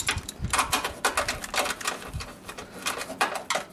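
Hand screwdriver driving a screw through the HID kit's ground-wire ring terminal into bare sheet metal, a run of sharp, irregular clicks, several a second, as the screw is turned and tightened.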